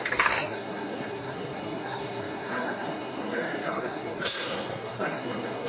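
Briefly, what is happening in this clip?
Light clinks and taps of short square steel tubes being handled and set down on a steel welding table, in a quick irregular run, over a steady noisy shop background.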